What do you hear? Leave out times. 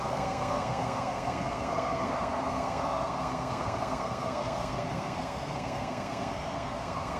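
Kawasaki–CRRC Qingdao Sifang T251 metro train running at speed through a tunnel, heard from inside the passenger car: a steady rushing rumble with a faint steady hum underneath.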